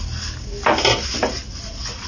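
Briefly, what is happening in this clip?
Plastic-gloved hands working a thick marinade into a whole raw chicken in a glass bowl: wet squelching and slapping.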